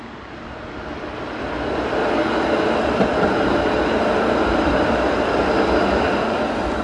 Soundscapes > Urban
The sound comes from a tram moving along steel rails, produced mainly by wheel–rail contact, the electric drive, and braking systems. It is characterized by a low-frequency rolling rumble, and rhythmic rail noise with occasional high-pitched braking squeals as the tram passes. The recording was made outdoors near a tram line in Hervanta, Tampere, using recorder in iPhone 12 Pro Max. The purpose of the recording is to provide a clear example of a large electric vehicle pass-by for basic audio processing and movement-related sound analysis.